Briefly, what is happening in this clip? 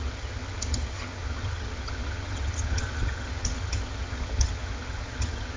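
Irregular clicks of a computer mouse, scattered throughout.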